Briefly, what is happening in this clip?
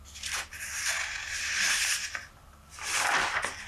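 Newspaper pages being handled and turned close to the microphone.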